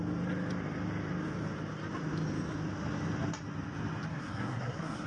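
Loud, steady road traffic noise, with motor vehicle engines running close by.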